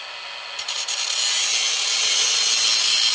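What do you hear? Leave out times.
Cordless angle grinder with a cutoff wheel cutting through a metal door-bottom extrusion in two passes.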